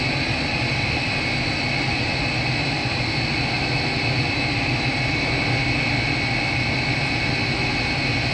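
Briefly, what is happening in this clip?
A steady mechanical drone: a low hum with a thin, high whine above it, unchanging throughout.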